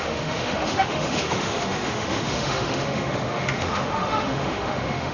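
Volkswagen Beetle Turbo's turbocharged four-cylinder engine running with a steady low hum, under outdoor background voices and traffic noise. A short high beep sounds about three and a half seconds in.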